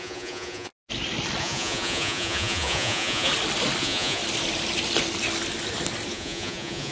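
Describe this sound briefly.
A small wooden launch's motor running with a steady hum, over water lapping and rushing along the hull.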